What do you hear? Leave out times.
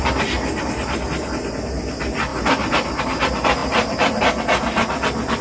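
Handheld butane torch flame hissing with a quick, pulsing flutter as it is swept over wet epoxy resin to pop surface bubbles.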